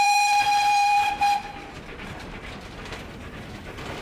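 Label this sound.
train whistle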